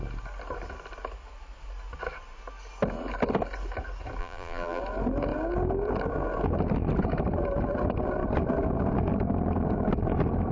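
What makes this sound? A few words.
bicycle ride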